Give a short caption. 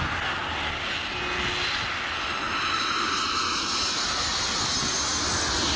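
Jet aircraft flying low past.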